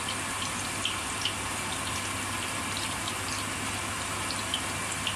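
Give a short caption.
Spinach pakoras deep-frying in well-heated oil: a steady sizzle with scattered small pops and crackles.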